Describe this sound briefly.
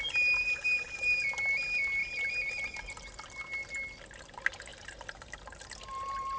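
A swan-radius bone flute, a reconstruction of the Geissenklösterle GK1 flute, plays slow, long-held high notes over trickling spring water.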